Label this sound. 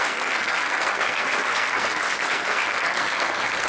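applause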